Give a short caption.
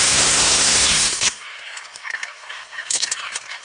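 Angle grinder in a cutoff stand.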